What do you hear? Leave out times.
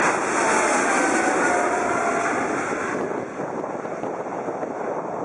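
Boeing 777-300ER's twin GE90-115B turbofans at takeoff thrust as the jet climbs past close by: loud jet noise with a whine that falls in pitch as it passes.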